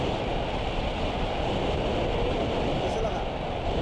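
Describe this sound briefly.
Wind rushing over an action camera's microphone on a tandem paraglider in flight.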